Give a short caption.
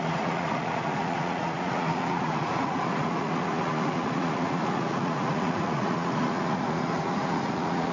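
Robinson R66 Turbine helicopter in flight, heard from inside the cabin: its Rolls-Royce RR300 turboshaft engine and rotors make a loud, steady drone with a faint steady whine.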